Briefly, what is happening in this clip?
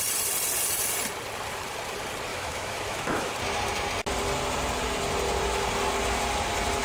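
Circular saw machinery running, a steady hissing noise.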